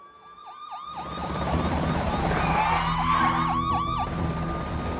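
Several police sirens sounding at once: a slow rising wail with quick repeated yelping sweeps over it. They fade in over the first two seconds over a steady noisy background.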